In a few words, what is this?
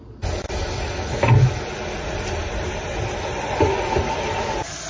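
water tap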